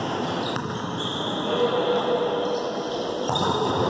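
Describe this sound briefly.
Volleyball rally in a sports hall: the ball is struck and hit several times, sharp smacks over a steady bed of hall noise.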